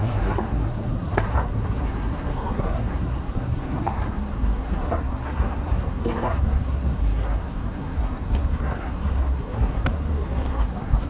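Lakeshore ambience: wind rumbling on the microphone and small ripples lapping and splashing at the water's edge, in many short, soft splashes.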